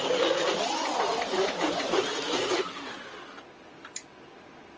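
HO-scale Viper V1 slot car with a 2.5-ohm outlaw armature running laps on a plastic track: the small electric motor's whine and the car's rattle in the slot, rising and falling through the turns. It stops abruptly about three seconds in, followed by a sharp click near the end.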